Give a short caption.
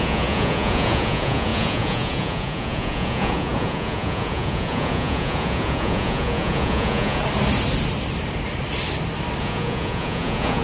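Sawmill machinery running steadily as roller conveyors carry sawn timber and cants, with short high hisses several times.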